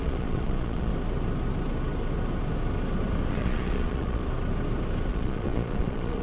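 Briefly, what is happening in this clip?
Diesel engines of a Matador excavator working and Shacman dump trucks running, a steady mechanical rumble.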